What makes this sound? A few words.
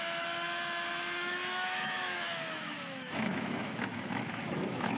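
motorcycle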